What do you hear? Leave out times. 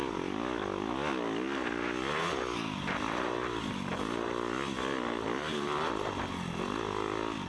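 Yamaha YZ motocross bike's single-cylinder engine revving hard as it is ridden around a dirt track, its pitch rising and falling constantly with the throttle.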